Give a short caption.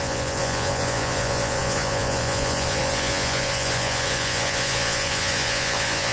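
Salmon fillets sizzling in a hot frying pan as a honey and lemon sauce is poured in and scraped from a bowl with a silicone spatula: a steady hiss, with a thin steady hum beneath it.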